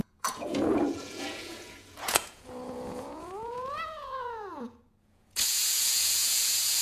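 A Himalayan cat gives one drawn-out meow that rises and then falls in pitch. Before it, water rushes as a toilet flushes. Near the end, an aerosol air-freshener can sprays with a steady hiss for about a second and a half.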